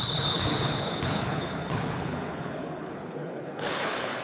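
Volleyball referee's whistle: one steady blast of about two seconds, the signal to serve. A sharp thud comes near the end.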